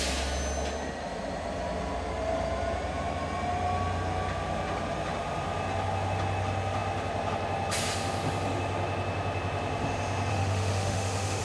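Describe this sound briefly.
Caledonian Sleeper train heard from inside the carriage.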